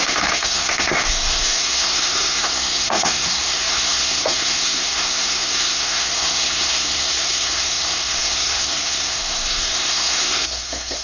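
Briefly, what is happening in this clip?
A steady hiss with a few sharp clicks.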